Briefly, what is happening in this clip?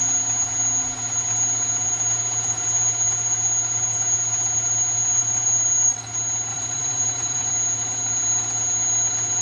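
CNC-converted Sieg Super X3 mill-drill spindle running at about 800 RPM while a lathe tool turns a shallow taper on a 3/8-inch 6061 aluminum bar. A steady high-pitched whine sits over a low machine hum.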